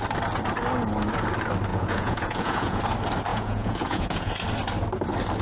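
Plastic bags and trash rustling and crinkling as they are rummaged through inside a dumpster, over a steady low machine hum.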